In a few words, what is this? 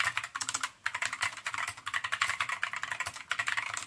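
mechanical keyboard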